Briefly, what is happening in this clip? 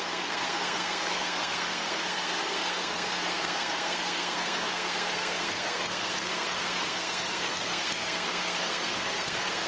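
Small sheet-fed offset press with inline numbering, perforating and collating units running: a steady, dense machine noise with a constant low hum.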